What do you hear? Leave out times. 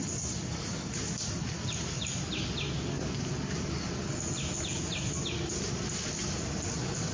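Outdoor ambience: a steady low background noise, with a bird giving short chirps in quick runs of about four, repeated several times.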